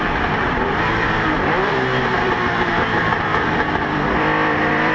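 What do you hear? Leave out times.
Porsche 911 RSR's flat-six engine heard from inside the race car at full throttle.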